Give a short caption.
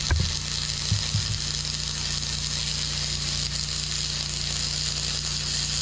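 A handheld power grinder working on the aluminum boat deck.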